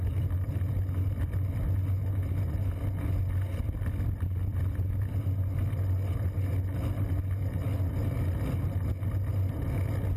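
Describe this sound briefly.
Loud, steady low rumble of a bicycle riding along a wet city street, picked up by a GoPro Hero 2 mounted on the seat post: road vibration and wind on the camera.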